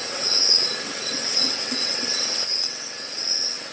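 Crickets chirping: repeated high pulses, roughly one a second, over a faint steady high insect drone.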